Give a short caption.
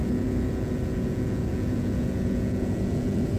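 Homebuilt light aircraft's engine and propeller running steadily in flight, heard from inside the cockpit over rushing air. The engine note shifts slightly in pitch a few times.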